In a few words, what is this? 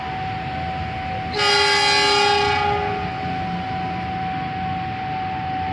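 locomotive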